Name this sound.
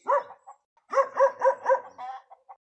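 chicken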